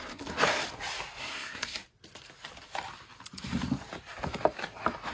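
Stiff paper rustling, crackling and tearing as a kraft-paper mailer is ripped open by hand and a paper envelope is slid out of it, in a run of irregular sharp crackles.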